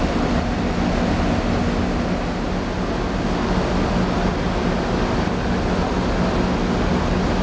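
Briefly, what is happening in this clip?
Haryanto HR-024 intercity bus idling close by: a steady diesel engine hum under a wash of noise.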